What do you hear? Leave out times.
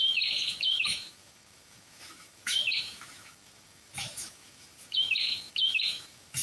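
Young Horsfield's babbler (pelanduk semak) chirping.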